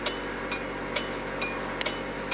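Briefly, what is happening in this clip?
A 2008 Kia Rio's 1.6-litre four-cylinder engine idling fast, at about 1,700 rpm, just after a cold start at around -18 degrees, heard from inside the cabin.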